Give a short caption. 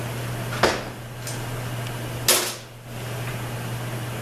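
A series of short, sharp knocks and clanks, about six of them spaced irregularly, from hands and tools working the aluminium bell housing off a Ford A4LD automatic transmission, over a steady low hum.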